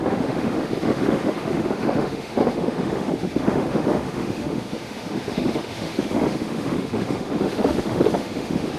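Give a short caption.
Wind gusting on the microphone over waves breaking on a sandy shore, loud and uneven.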